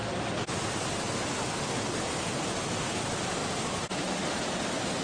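Tiered waterfall cascades rushing in a steady, dense hiss of falling water. The sound cuts out for a split second twice, about half a second in and again about three and a half seconds later.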